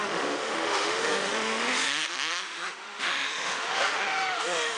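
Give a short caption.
Several motocross bikes racing, their engines revving up and falling back again and again as the riders work the throttle and gears.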